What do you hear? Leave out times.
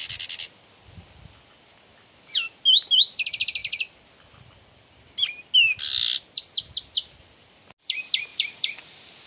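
Zapata wren singing.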